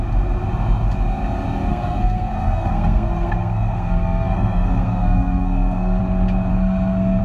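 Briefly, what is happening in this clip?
Four-cylinder engine of a BMW 318ti Compact race car heard from inside its stripped, roll-caged cabin, running hard at racing speed with road and wind noise. The revs climb and fall with the gear changes.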